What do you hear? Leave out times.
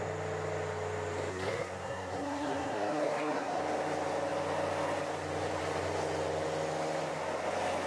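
Car engine droning steadily at cruising speed with tyre and road noise, heard from inside the cabin.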